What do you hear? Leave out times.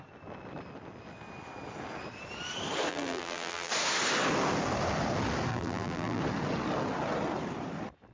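F-35C's single Pratt & Whitney F135 turbofan on carrier landing approach: a high engine whine that rises.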